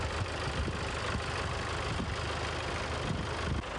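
New Holland 640 farm tractor's diesel engine running steadily as the tractor drives, with a short dip in loudness near the end.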